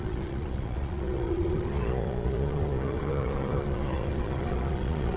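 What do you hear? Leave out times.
Tuned Audi S6 heard from inside the cabin while driving: a steady low engine and road rumble.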